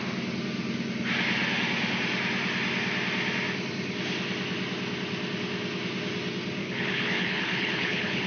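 A pneumatic sheet bending machine's air cylinders are worked by a foot-pedal valve. Compressed air hisses twice, each time for about two and a half seconds, over a steady motor hum.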